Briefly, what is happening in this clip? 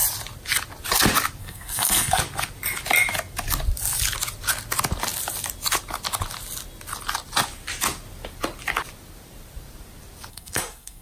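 Hands squeezing soft foam clay out of small plastic cups and pressing it onto slime, giving irregular sharp clicks, pops and crackles in clusters.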